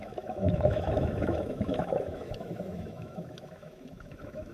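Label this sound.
scuba bubbles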